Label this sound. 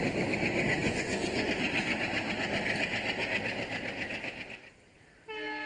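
diesel locomotive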